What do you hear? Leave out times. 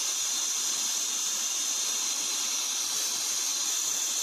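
Torch flame hissing steadily as it heats a brazed copper refrigerant line joint on a compressor to sweat it loose.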